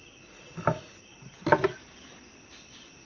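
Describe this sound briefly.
A few brief soft knocks from wooden cricket bats being handled on a rack.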